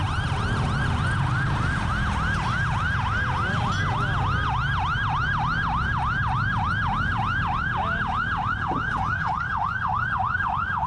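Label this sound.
siren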